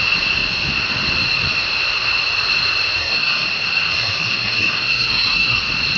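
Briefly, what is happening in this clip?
Royal Netherlands Air Force F-16 Fighting Falcon jet engines (Pratt & Whitney F100 turbofans) running at taxi power, a steady high whine in two tones over a low rumble.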